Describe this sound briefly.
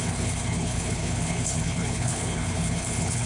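Eating sounds of shrimp being peeled and eaten by hand: scattered soft clicks.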